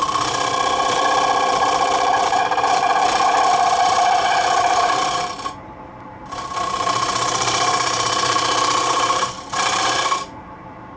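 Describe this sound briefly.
A gouge cutting into a spinning alder plate on a wood lathe: a loud, continuous rasping hiss of the tool peeling shavings.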